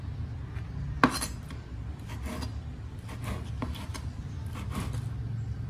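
Cleaver slicing fried tofu into strips, its blade knocking on a plastic cutting board at each cut, several knocks about a second apart, the sharpest about a second in. A steady low hum runs underneath.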